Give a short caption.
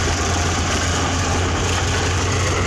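Diesel engine of an SD16E crawler bulldozer running under load as it pushes soil, a steady low drone.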